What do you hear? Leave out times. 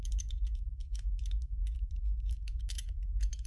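Metal clicks and scrapes as a field-stripped pistol's slide is handled, coming in an irregular run.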